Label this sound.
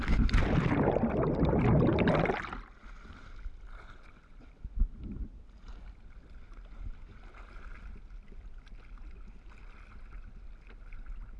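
water splash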